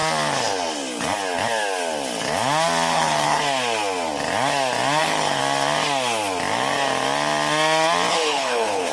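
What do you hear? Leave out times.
Chainsaw cutting through the branches of a felled tree.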